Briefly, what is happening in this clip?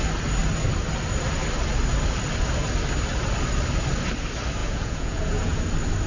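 Steady background hiss and hum of an enclosed indoor space.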